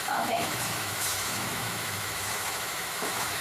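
A woman's brief "okay", then a steady faint hiss of room tone with a few soft ticks.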